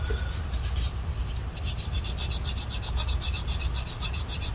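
Folded paper towel rubbing sticky liquid-spill residue off a laptop's internals in quick back-and-forth strokes, faint, with the strokes coming fast from about one and a half seconds in.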